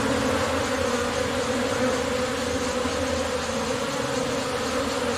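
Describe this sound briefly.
A honeybee swarm humming steadily at one pitch as the bees crowd into a crevice in a stone wall to take it as their new nest site.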